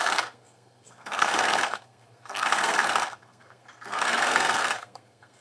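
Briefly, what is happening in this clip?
Electric home sewing machine stitching in short stop-start runs.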